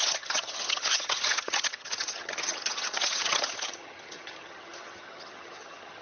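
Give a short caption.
Foil wrapper of a trading card pack being torn open and crumpled by hand.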